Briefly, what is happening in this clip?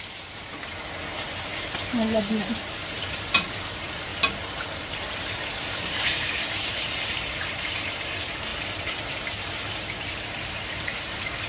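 Hot oil sizzling steadily in a wok as fried chicken pieces are lifted out with metal tongs, with a few sharp clicks of the tongs against the pan.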